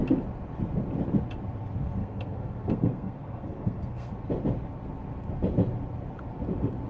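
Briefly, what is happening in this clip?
A JR Central Series 383 tilting electric train running along the line, heard from inside at the front.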